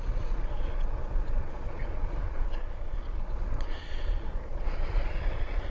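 Wind buffeting the microphone of a camera on an e-bike riding along a paved road: a steady, heavy low rumble with no distinct tones.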